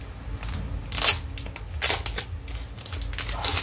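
Packaging rustling and scraping as a camera battery charger case is slid out of its sleeve, in three short bursts about one, two and three and a half seconds in.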